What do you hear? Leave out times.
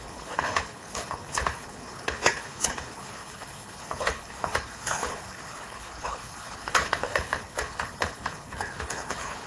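Tongs tossing spaghetti and clams in their shells through a sizzling skillet: bursts of irregular sharp clacks over a steady sizzle, as the pasta finishes cooking in the clam sauce.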